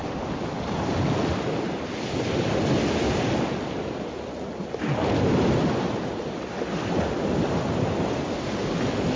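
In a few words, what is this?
wind and water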